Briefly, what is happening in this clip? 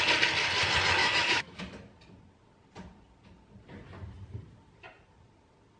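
Electric hand mixer beating cake batter in a plastic bowl as oil is poured in.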